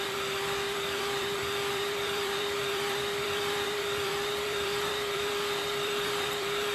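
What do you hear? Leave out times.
Electric hand mixer running at a steady speed, its beaters whipping cake batter of eggs, sugar and mashed plantain in a glass bowl. The motor hum holds one even pitch.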